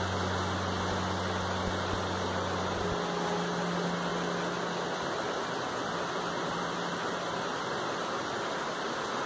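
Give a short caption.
Heavy rain falling steadily on tree leaves and the ground, an even hiss of water.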